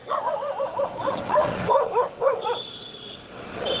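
Stray dog whining and yelping in quick, wavering cries while begging for food, followed by a couple of short high squeaks.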